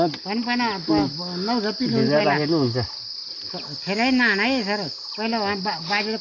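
Insects trilling in a steady, high, even drone, under a person's voice talking in phrases, with a short pause about two and a half seconds in.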